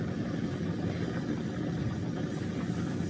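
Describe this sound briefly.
Steady rumbling hiss of a Bunsen burner flame heating a glass flask of boiling water, with steam jetting from a bent glass tube.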